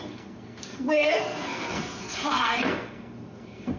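A fork pricking rolled matzo dough on a parchment-lined metal baking sheet, with light taps of the tines against the pan. A woman's voice sounds twice briefly, without clear words.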